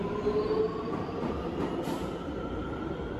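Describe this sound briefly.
Kawasaki R211A subway train accelerating along a station platform, with a steady rolling rumble. Over it, a whine rises in pitch in a few successive steps, and a couple of wheel clicks sound on the rails.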